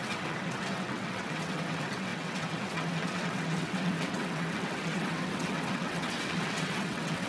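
Light rain pattering: a steady hiss scattered with many faint ticks, over a steady low hum.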